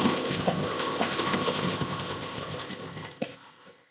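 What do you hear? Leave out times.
Sewing machine stitching steadily.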